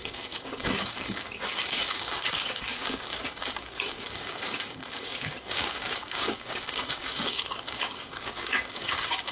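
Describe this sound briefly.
Close-miked crunching and chewing of tortilla chips.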